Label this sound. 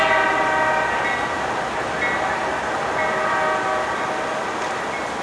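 train horn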